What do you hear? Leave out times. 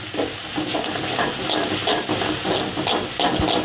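Boiled noodles with onion and potato stir-frying in hot oil in a metal karai: a steady sizzle, with a metal spatula repeatedly scraping and clicking against the pan.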